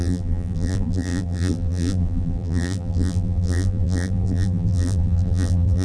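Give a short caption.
Colored pencil sketching on paper.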